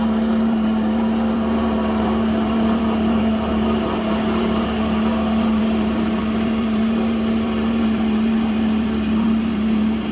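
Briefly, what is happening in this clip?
Small engine of a walk-behind double-drum roller running steadily while compacting bare soil.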